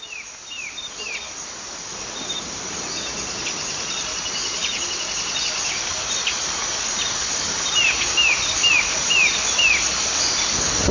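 Tropical rainforest ambience fading in: a steady high insect drone, with a bird giving a run of about five short falling whistles, twice. Near the end a loud low rumble of thunder breaks in.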